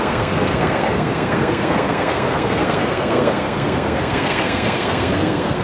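Storm waves breaking and washing against a sloping concrete reservoir bank, with strong wind buffeting the microphone.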